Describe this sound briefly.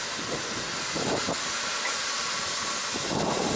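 Steam locomotive starting away: a steady hiss of steam.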